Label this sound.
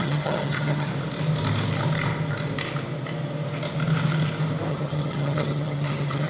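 mechanism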